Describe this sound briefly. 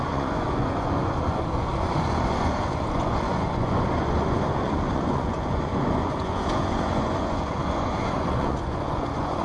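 Off-road motorcycle engine running under load, heard from the rider's own bike, its pitch rising and falling again and again as the throttle opens and closes, over constant wind and riding noise.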